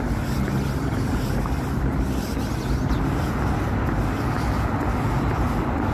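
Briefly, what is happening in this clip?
A vehicle's motor running steadily as it moves along the street, a low, even hum with wind and road noise over it.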